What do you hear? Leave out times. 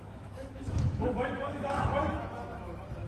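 Football players shouting to each other across an indoor five-a-side pitch, echoing in a large hall.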